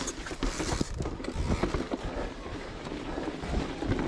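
Electric mountain bike rolling off down a rocky trail: tyres crunching over stones, and the bike knocking and rattling over the bumps in an uneven run of clicks over a low rumble.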